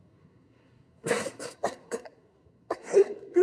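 Rubber gas mask squawking as air is forced through it in short, sputtering bursts: four quick ones, a pause, then three more.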